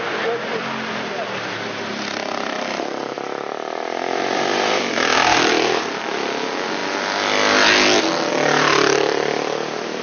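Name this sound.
race vehicle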